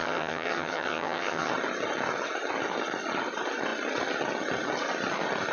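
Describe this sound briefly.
Heavy tropical rain falling steadily on a wet road and roofs, an even hiss throughout.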